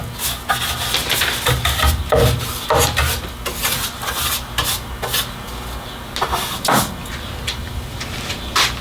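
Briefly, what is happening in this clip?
A hand bench brush sweeping over the wooden rocker base and bench top in short, irregular scraping strokes, a few of them sharp and knock-like.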